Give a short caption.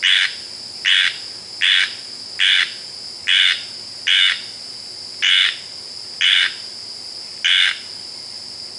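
Treefrog calling.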